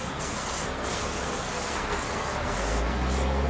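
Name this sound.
paintbrush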